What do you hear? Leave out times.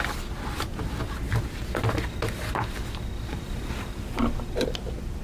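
Magazine pages being turned and handled: paper rustling in several bursts.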